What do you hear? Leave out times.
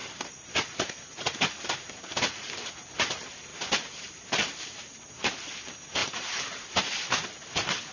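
A leafy branch swept in short, sharp strokes over a freshly sawn ulin (Borneo ironwood) beam to brush off sawdust.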